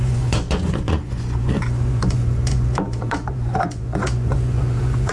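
Scattered metallic clicks and knocks of rifle parts being handled: the trigger housing of a Browning Automatic Rifle being taken out and swapped. A loud steady low hum runs underneath.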